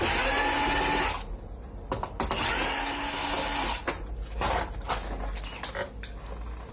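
Cordless drill-driver backing screws out of an emergency-light housing in short runs of about a second each, the motor whine shifting in pitch as it spins up and slows; then a few clicks and knocks as the housing is handled.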